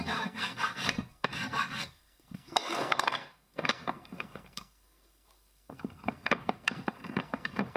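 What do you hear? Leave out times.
Flat hand file scraping back and forth along the edge of thin 0.5 mm sheet metal, glued to a backing plate and clamped in a bench vise, to tidy up the edge.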